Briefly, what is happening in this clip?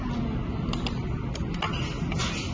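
Scattered clicks on a laptop's keys and buttons as it is operated.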